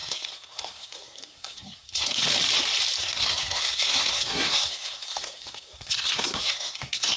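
Live carp of a few kilograms each tipped from a plastic crate into a lake, slapping into the water and thrashing at the surface. The splashing starts suddenly about two seconds in, eases briefly near the end, then picks up again.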